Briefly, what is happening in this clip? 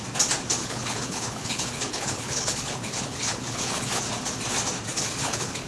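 Two cheetahs purring steadily as they groom each other, over a dense patter of heavy rain on the roof.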